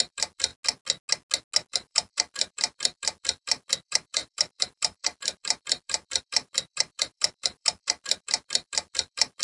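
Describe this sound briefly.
Steady clock-like ticking from a countdown timer program, rapid evenly spaced ticks that never change in pace.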